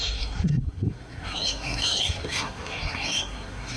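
Outdoor birds chirping and squawking in short repeated bursts of high, warbling calls. A couple of low thumps come about a second in.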